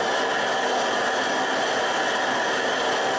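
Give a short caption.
Gas forge burner running steadily: a constant, even rush of flame noise with a faint hum in it.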